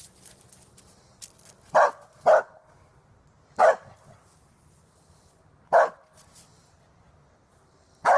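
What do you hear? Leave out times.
An Australian Shepherd barks six sharp single barks, in a pair, two singles and another pair, at an armadillo in the underbrush. Before the first bark, dry leaves crackle lightly underfoot.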